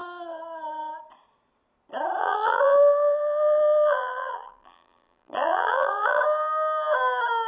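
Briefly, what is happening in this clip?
A dog howling in four long howls with short breaks between them. The first slides down in pitch; the later ones waver up and down.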